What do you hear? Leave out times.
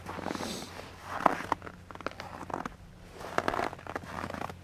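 Footsteps crunching on snow.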